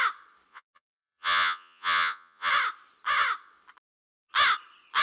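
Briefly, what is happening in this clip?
Crow cawing in three runs of four short caws.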